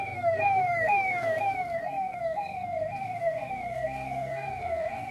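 A siren yelping: a quick, repeating rise-and-fall wail at a little over two cycles a second. It grows fainter about halfway through.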